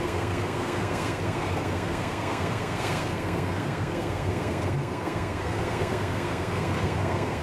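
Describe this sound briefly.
JR East 201 series electric train running at speed, heard from inside the passenger car: a loud, steady running hum with a few steady tones and constant rail noise.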